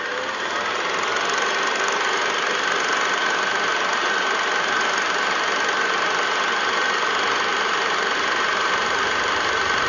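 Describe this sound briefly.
Super 8 film projector running.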